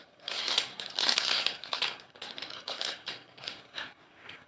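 Clear plastic packaging crinkling and rustling in short, irregular bursts as it is handled, thinning out toward the end.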